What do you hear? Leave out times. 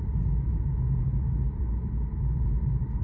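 Cabin noise aboard a Boeing 737 MAX 8 rolling along the runway after landing: a loud, steady low rumble from the wheels and airframe, with a steady whine from the CFM LEAP-1B engines.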